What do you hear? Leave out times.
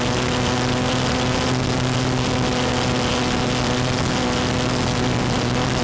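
Electric motor and propeller of a model Tucano plane, heard from a camera on board, running at a steady pitch over rushing wind noise.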